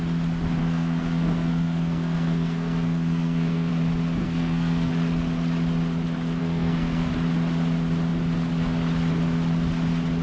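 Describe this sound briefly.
Outboard motor driving a wooden dugout canoe at a steady cruise: an even, unchanging drone, with water rushing at the bow.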